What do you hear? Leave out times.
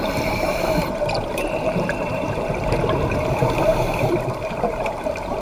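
Underwater sound from a scuba dive: a steady watery hiss.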